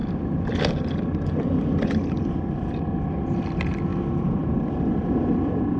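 Steady low rumble of wind and water around a kayak, under a faint steady hum, with a few sharp clicks about a half, two and three and a half seconds in.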